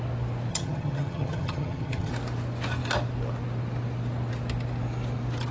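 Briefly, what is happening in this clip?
Light scattered clicks and ticks of wires and terminals being handled against a sheet-metal blower housing.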